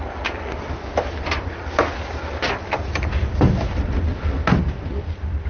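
Irregular knocks and clicks, about a dozen, the sharpest about one and a half and four and a half seconds in, over a steady low rumble, as of doors, drawers or handling in a small room.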